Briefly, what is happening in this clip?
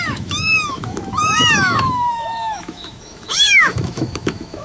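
Domestic cat meowing over and over.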